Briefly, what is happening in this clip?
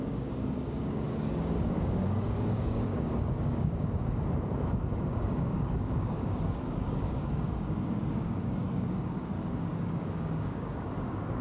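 Car driving on a city street, heard from a roof-mounted camera.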